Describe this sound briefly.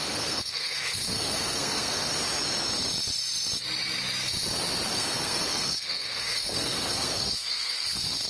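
Handheld electric marble cutter running at full speed with a steady high whine, its disc cutting into a strip of marble.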